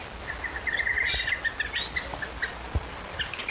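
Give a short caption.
Small birds chirping.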